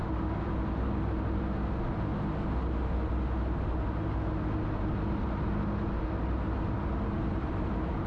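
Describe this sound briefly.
TVS Apache 200's single-cylinder engine running steadily at cruising speed, with road and wind noise, inside a long road tunnel.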